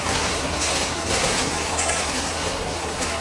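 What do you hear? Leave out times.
Cabin noise inside a moving New York City transit bus: a steady low engine drone and a constant hum under road noise and rattles.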